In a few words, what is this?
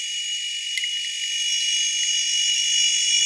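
drone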